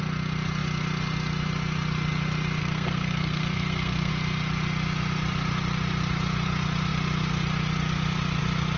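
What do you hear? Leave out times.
Small petrol engine of a boat-electrofishing raft running steadily at one speed, with a faint high whine above it.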